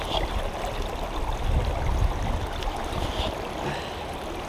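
A small, shallow stream running over rocks, with low rumbling and rustling from jacket fabric rubbing against the camera microphone during the first three seconds or so.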